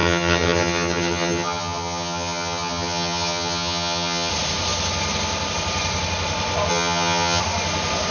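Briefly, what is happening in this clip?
Freight train diesel locomotives rumbling past.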